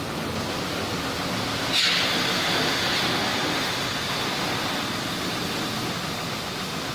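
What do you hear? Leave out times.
High-pressure washer jet spraying a dirt bike, a steady hiss of water.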